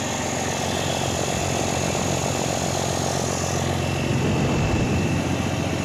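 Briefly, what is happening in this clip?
Cummins ISB 5.9-litre 24-valve turbocharged inline-six diesel idling steadily during a test run.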